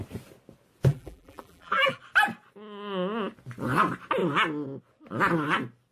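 A puppy growling and barking: two short yaps, then longer wavering grumbling growl-barks.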